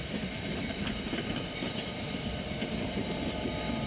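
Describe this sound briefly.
A passenger train passing close by.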